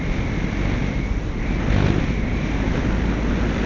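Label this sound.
model airplane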